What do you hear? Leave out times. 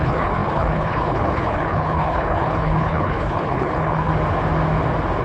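Steady running noise inside a Jakarta MRT train car on the move: an even rumble and rush of wheels on rail and the moving car, with a low steady hum underneath.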